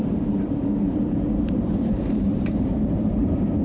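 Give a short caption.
Steady low rumble inside the cabin of an Airbus A321neo as it taxis, from its engines and the airframe rolling over the taxiway.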